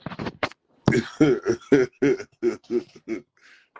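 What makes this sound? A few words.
laughter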